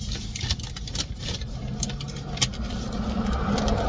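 Irregular small crackles and rustles of a paper fast-food sandwich wrapper being handled.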